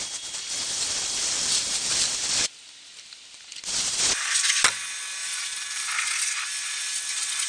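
Pressure washer jet spraying, rinsing snow foam off a car's bodywork and wheel: a steady hiss that stops for about a second near two and a half seconds in, then resumes, with one sharp click about four and a half seconds in.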